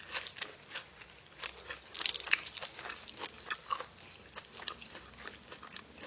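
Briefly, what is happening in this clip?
Close-miked chewing of spicy papaya salad with raw vegetables: irregular crisp crunches and wet chewing.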